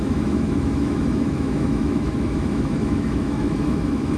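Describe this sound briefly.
Cabin noise of a Boeing 737 taxiing after landing: a steady low rumble of the jet engines at idle, with a thin steady hum on top.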